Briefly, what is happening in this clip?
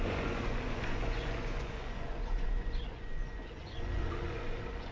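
Small car's engine revving as it pulls up a steep concrete ramp, swelling up in two long pushes, over a steady low rumble.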